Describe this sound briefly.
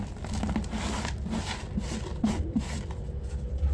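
A hand scraping and swirling dry, gritty sand-cement powder around a pot, with crunchy, scratchy strokes at irregular intervals.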